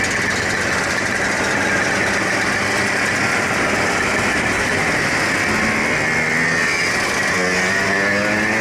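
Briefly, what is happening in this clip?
A group of classic mopeds riding together, their small two-stroke engines running steadily.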